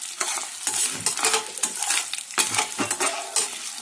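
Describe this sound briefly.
A tempering of mustard seeds, peanuts, dry red chilies and freshly added ginger frying and sizzling in hot oil and ghee. It is being stirred, with quick, irregular scrapes of the utensil against the pan.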